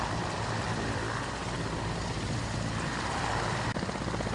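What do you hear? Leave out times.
Engine of an eight-wheeled armoured personnel carrier running steadily at close range.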